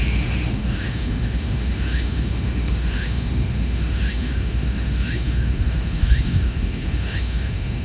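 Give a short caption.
Outdoor ambience of a steady insect chorus, with a constant low rumble underneath.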